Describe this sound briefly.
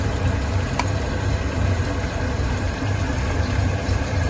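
A steady low mechanical hum under an even rushing noise.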